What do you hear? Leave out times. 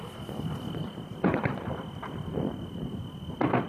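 Distant aerial fireworks, the booms of shells bursting in the sky: about six booms, some in quick pairs, over a low background rumble.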